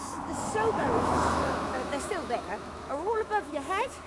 Efford Walk One: On Military Road talking about collecting food as kids - On Military Road talking about collecting food as kids